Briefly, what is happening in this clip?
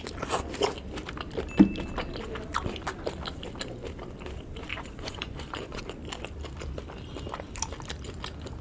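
Close-miked eating: a person chewing and smacking lips on pork curry, rice and greens eaten by hand, with many small wet clicks of mouth and fingers.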